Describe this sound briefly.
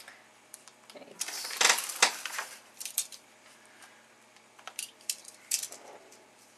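A diamond painting canvas and its plastic cover sheet being handled.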